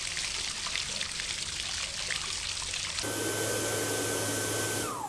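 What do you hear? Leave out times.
Water running from a basin tap and splashing into the sink.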